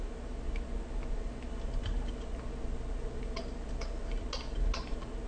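Scattered soft clicks of a computer keyboard and mouse being worked, with two sharper clicks near the end, over a steady low electrical hum.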